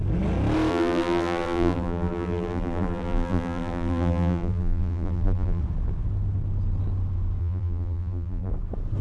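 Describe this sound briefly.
Pontiac GTO's LS1 V8 exhaust through Spintech mufflers, heard from inside a following car.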